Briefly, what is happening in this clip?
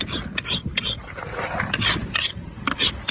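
Steel blade of a large curved knife being sharpened on a river stone.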